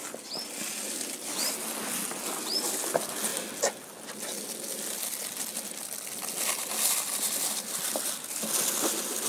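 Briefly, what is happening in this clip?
Disposable plastic gloves rustling and crinkling as hands squeeze and work a goat's lanced abscess, with scattered faint ticks.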